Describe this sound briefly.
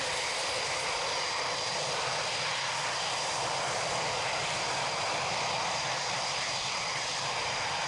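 Eurofighter Typhoon's twin EJ200 turbofan jet engines running, a loud steady jet noise with a high whine held at one pitch.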